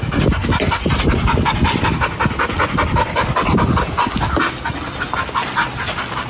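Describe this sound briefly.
Dogs panting close by, a quick steady run of short breaths. A few louder bursts of noise break in.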